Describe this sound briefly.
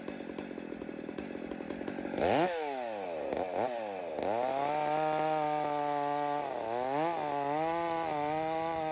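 A Husqvarna-based hybrid two-stroke chainsaw cutting through a large log at full throttle.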